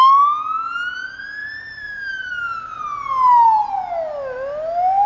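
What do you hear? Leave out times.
Vehicle siren sounding a slow wail.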